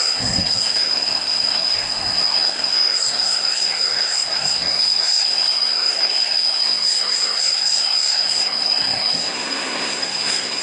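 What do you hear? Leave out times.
Outdoor rural ambience dominated by a steady, high-pitched insect drone.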